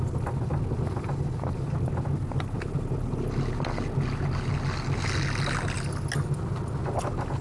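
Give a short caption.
Small wooden river boat's engine running steadily at low speed, a constant low hum, with a few light clicks over it.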